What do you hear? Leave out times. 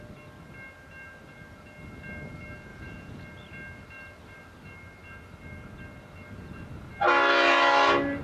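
A level crossing bell rings steadily while the Victorian Railways A-class diesel locomotive A73 approaches.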